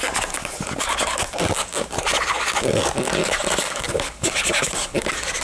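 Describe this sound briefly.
Marker pen scratching on an inflated latex balloon while drawing spots on it, a run of short, irregular strokes.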